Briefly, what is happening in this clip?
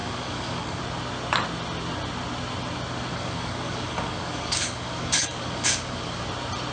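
Sharp metal clanks and ringing strikes on a steel anvil, about a dozen, some in quick runs of three or four, over a steady machine hum.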